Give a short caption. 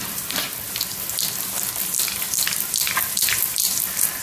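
Irregular sharp scratches and scuffs.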